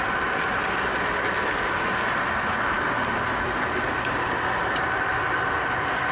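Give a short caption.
O-gauge model train running along ScaleTrax track: a steady whine over a rolling rumble, with occasional faint clicks.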